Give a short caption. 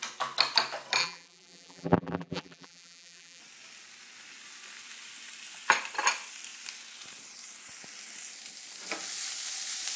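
Eggs and milk being beaten by hand in a ceramic bowl: a rapid, steady clicking of the utensil against the bowl.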